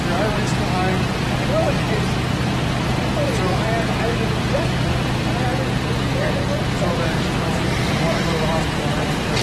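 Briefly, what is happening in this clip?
Steady low hum of an idling vehicle engine, with faint, indistinct conversation from a group of people standing close by.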